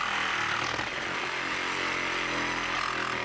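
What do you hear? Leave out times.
DeWalt 20-volt cordless reciprocating saw running steadily without a break, a cheap general-purpose 6-inch blade cutting through steel decking screws flush under a 2x6, metal on metal.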